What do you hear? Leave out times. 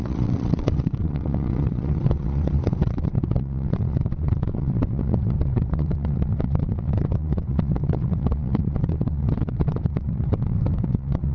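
Royal Enfield Scram 411's single-cylinder engine running steadily at an even speed while riding.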